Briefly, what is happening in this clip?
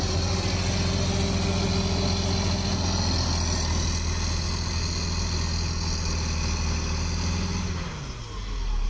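Crawler bulldozer's diesel engine running under load as the blade pushes soil and brush.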